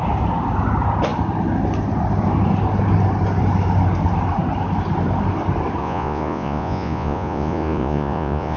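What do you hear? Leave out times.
Road traffic on an adjacent multi-lane road.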